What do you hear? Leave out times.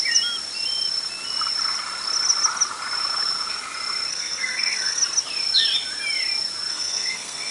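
Dawn chorus: several birds sing in bouts of quick, varied phrases over a continuous high-pitched trill.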